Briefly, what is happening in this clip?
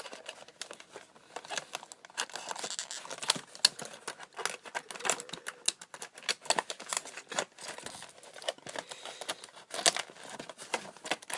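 A clear plastic blister pack on a cardboard backing card being cut and torn open by hand: irregular crinkling, crackling and tearing of stiff plastic and card.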